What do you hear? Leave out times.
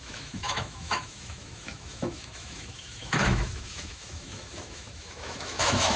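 Goats and a person moving about on straw bedding in a wooden barn, with soft rustles and small knocks.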